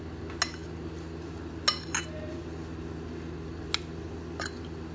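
Metal spoon tossing chopped cucumber, onion and green chillies on a plate, scraping and clinking against it in several sharp, irregular clinks. A steady low hum runs underneath.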